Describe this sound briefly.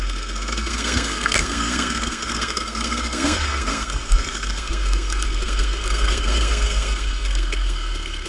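Dirt bike engine revving up and down repeatedly at low trail speed, rising and falling in pitch again and again as the throttle is worked over rough ground, with a steady low rumble underneath.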